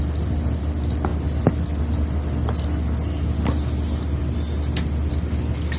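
A thin stream of water trickling and pouring into a birdbath while an Australian magpie bathes in it, with scattered small splashes and drips. One sharp click about one and a half seconds in, the loudest sound, over a steady low hum.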